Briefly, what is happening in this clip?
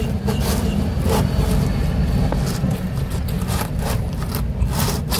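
Close-up handling and eating noises.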